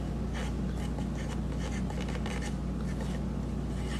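Blue Sharpie marker writing on the side of a red plastic solo cup: soft, scratchy pen strokes over a steady low hum, with a few sharp taps near the end.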